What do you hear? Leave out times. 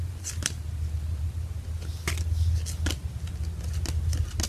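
Baseball cards handled and flipped through by hand during a search for one card, making a scatter of irregular light clicks and snaps.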